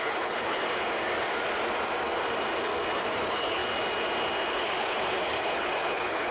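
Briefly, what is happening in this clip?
Lockheed Martin F-35B in a jet-borne hover, its F135 turbofan and shaft-driven lift fan running loud and steady, with whining tones that drift in pitch, as it descends for a vertical landing.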